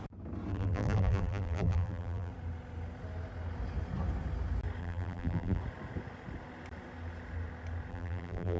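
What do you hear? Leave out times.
Steady low rumble and rail noise of a limited express train running.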